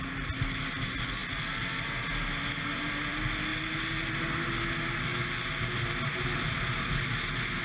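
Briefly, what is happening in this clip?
Ski-Doo MXZ 600 XRS snowmobile's 600 cc two-stroke engine running under way, its pitch drifting slowly up and down, over a steady hiss.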